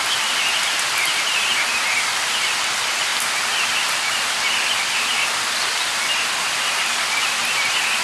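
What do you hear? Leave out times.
Steady rain ambience: an even hiss of rainfall with a few scattered drop ticks.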